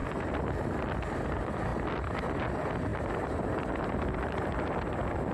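Heavy, steady wind roar on the microphone from riding an e-bike at about 30 mph.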